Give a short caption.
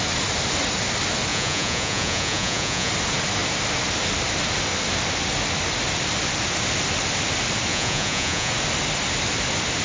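Steady rush of white water cascading over boulders in a rocky mountain stream.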